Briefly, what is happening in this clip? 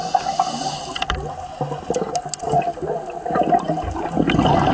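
Scuba regulator breathing underwater.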